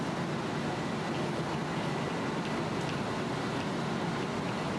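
Train passing close by: a steady rumble of wheels on rail, with faint scattered clicks.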